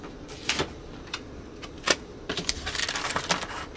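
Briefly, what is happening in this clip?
A translucent paper bag and a paper art print being handled.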